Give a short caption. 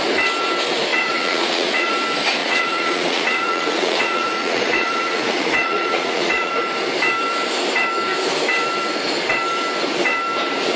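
Freight train passing close by.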